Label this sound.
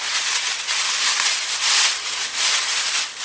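plastic bag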